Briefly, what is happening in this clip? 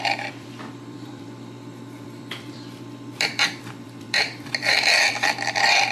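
Kitchen prep sounds.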